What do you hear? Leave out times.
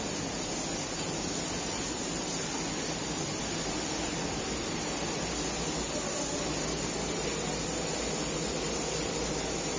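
Sample yarn warping machine running.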